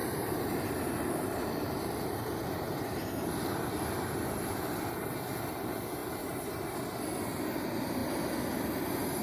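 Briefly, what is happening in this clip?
Harbor Freight propane weed-burner torch burning with a loud, steady rush of flame. A short sharp burst marks its lighting.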